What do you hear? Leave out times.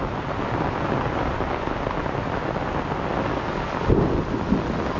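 Heavy monsoon rain falling steadily, with a low rumble that swells and fades underneath.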